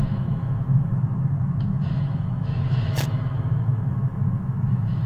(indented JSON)
{
  "title": "Tempelhof, Berlin - fence vibration and a signal",
  "date": "2013-12-17 13:35:00",
  "description": "sound and vibrations of a long barrier fence around the planned pond area. there's a strange signal audible in the recording. i've heard it before, and first i thought it's a microphone malfunction. but it seems it's induced by activity from the nearby former radar station (or listening post?) which is odd. is it still active?\n(PCM D50, DIY contact mics)",
  "latitude": "52.48",
  "longitude": "13.40",
  "altitude": "41",
  "timezone": "Europe/Berlin"
}